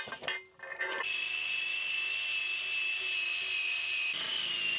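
Electric drill spinning an abrasive disc against the bare iron of a cast iron griddle, sanding down its textured surface. It starts about a second in as a steady high whine over a grinding hiss, and the whine shifts and wavers slightly near the end.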